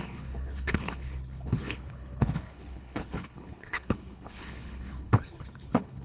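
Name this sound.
hoe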